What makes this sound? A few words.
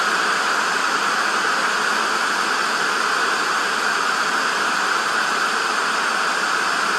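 TV static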